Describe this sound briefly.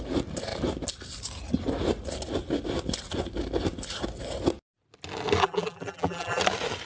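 Close-miked biting and chewing of purple crushed ice: a dense, continuous run of crisp crunches and crackles.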